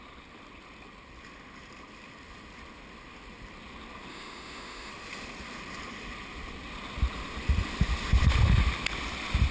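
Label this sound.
river rapid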